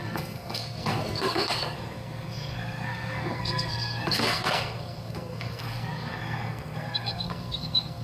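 Scuffling and rustling from a cat at play on a tiled floor, with two louder bursts of clattering noise, about a second in and again after about four seconds. Handling noise from the camera moving, over faint steady high tones.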